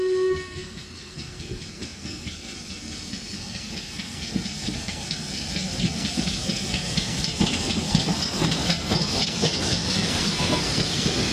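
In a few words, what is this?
steam train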